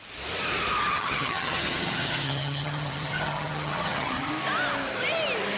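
A car pulling away hard: loud tyre noise with the engine revving, its pitch rising over a few seconds, and tyre squeals; voices shout over it near the end.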